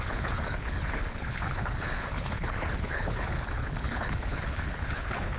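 Mountain bike descending a dry, rocky dirt trail at speed: wind buffeting the microphone over the rumble of tyres on dirt and the bike rattling over rocks and roots in many small irregular knocks.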